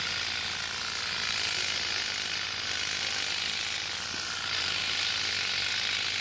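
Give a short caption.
Olistar Tuono pneumatic olive harvester, rated at 1,600 strokes a minute, running steadily with a rapid mechanical clatter as its combs beat through the olive branches.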